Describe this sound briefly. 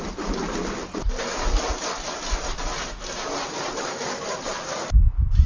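Small cordless electric screwdriver driving screws into a storage shed's frame.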